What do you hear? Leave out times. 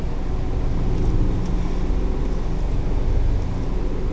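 Cabin sound of a 2012 Kia Picanto 1.0 automatic being driven: the small three-cylinder engine's steady low hum under a constant rumble.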